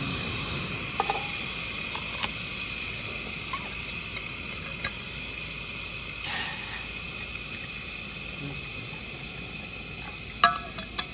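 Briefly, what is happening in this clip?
Portable gas stove burner running with a steady hiss.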